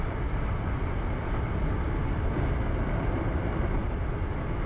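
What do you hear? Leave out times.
Wind rushing over the microphone of an electric bike riding at about 35 mph.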